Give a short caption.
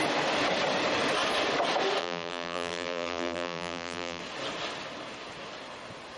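Freight train of EWS bogie coal hopper wagons rolling past, the wheels clattering in a steady clickety-clack.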